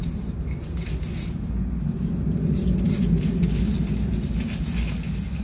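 A dog and a raccoon scuffling together on dry leaves and sand: irregular rustling and crackling of leaves as they roll and grapple, over a steady low rumble.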